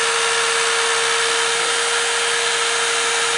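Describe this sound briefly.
Hurst eDraulic 3 battery-powered hydraulic spreader running, its motor and pump giving a steady whine with a hiss over it while the arms are feathered slowly closed.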